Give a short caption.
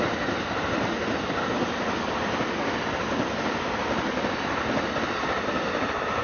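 A level-crossing warning bell ringing.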